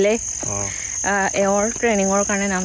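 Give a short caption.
Night insects chirring in one steady, high-pitched band, under a woman talking.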